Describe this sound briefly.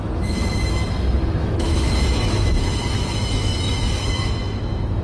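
Slow-moving shunting tractor and diesel locomotive on depot track: a steady low engine rumble with a few faint clanks.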